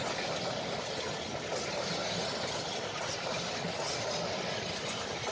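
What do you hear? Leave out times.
Freight train of container flat wagons rolling past behind an electric locomotive: a steady rumble and clatter of steel wheels on the rails.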